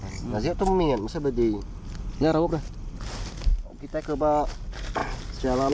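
A man's voice in short, unclear spoken phrases and murmurs, with scattered light clicks and a brief hiss about three seconds in.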